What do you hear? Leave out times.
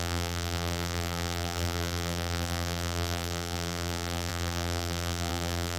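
Water of the Töss river cascading over limestone ledges into a pool: a steady rushing and splashing.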